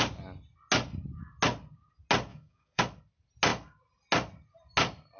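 Hammer driving a nail into a wooden frame timber: eight even strikes, about one and a half a second.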